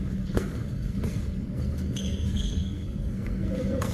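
A few sharp single taps of a shuttlecock being struck with badminton racquets, well spaced, over the steady low hum of a large hall; a brief high squeak about two seconds in.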